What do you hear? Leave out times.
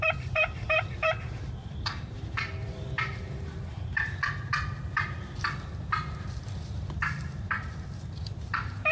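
Turkey yelping.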